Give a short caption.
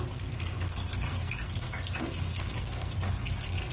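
Restaurant kitchen sounds while shrimp dishes are cooked: a steady low hum with many scattered clinks and knocks of utensils and cookware.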